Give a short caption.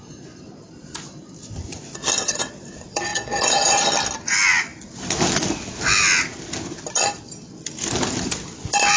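Crows cawing over and over in harsh clusters of calls.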